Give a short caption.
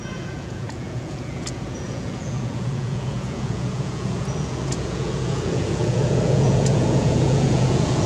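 A motor vehicle's engine passing by.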